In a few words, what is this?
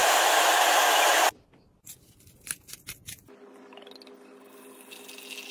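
frying food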